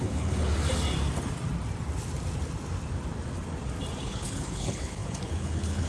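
Street traffic: the low drone of passing vehicle engines, swelling twice, over a steady street hubbub. A few faint knife clicks come from a pineapple being sliced.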